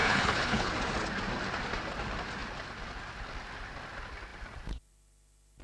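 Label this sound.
steam train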